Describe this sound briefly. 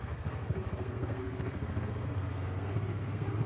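A motor vehicle's engine running steadily while under way, with road and wind noise.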